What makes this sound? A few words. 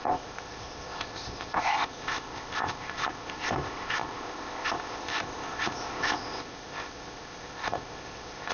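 knife chopping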